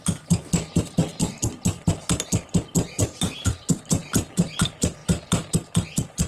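Pestle pounding fried peanuts in a small steel mortar, in quick, even strikes about five a second, crushing the nuts coarsely.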